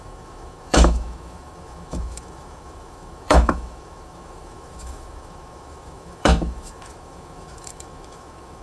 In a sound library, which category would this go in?
Sound effects > Objects / House appliances